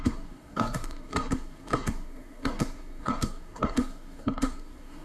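Computer keyboard keys pressed one at a time, about a dozen separate clicks, some in quick pairs, spaced roughly half a second apart, as the keys step from one chart to the next.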